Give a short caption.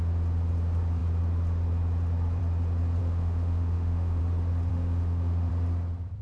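The 2054cc air-cooled flat-four engine of a 1973 VW Beetle, on dual Weber IDF 44 carburettors, running at steady revs with the car under way, heard from inside the cabin as a steady low drone.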